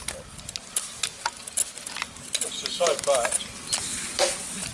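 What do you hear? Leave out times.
Small knife whittling the tip of a willow bow-drill spindle.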